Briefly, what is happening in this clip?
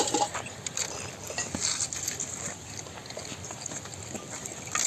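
Dry branches being snapped by hand for firewood: a series of sharp cracks at irregular intervals, some in quick clusters, with quiet gaps between.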